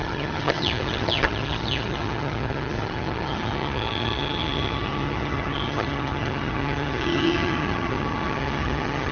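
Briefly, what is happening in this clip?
Twin ALCo WDM3A diesel locomotives idling while standing at the head of a train.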